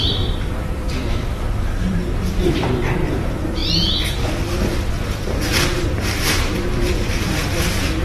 Soundscapes > Urban
250725 09h17 Albi Cloître Saint Salvy OKM1
Subject : Cloître Saint Salvy ambience, facing north. Date YMD : 2025 July 25 Location : Albi 81000 Tarn Occitanie France. Soundman OKM1 Binaural in ear microphones. Weather : Light grey sky (with small pockets of light). A few breezes About 16°c Processing : Trimmed and normalised in Audacity.